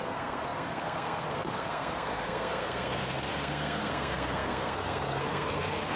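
Steady wind and tyre noise from riding a tandem mountain bike on a road, with a single sharp click about one and a half seconds in and a faint low hum joining about halfway through.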